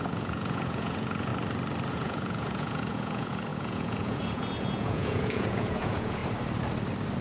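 Steady engine hum and road noise of a moving vehicle in street traffic.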